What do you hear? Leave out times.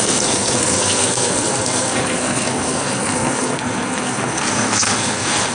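Horse urinating onto grass.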